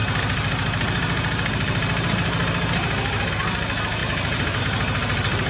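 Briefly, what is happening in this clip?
A black-rumped flameback woodpecker tapping at a branch.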